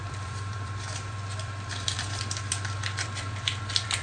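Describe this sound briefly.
Thin plastic packaging crinkling and rustling as it is handled.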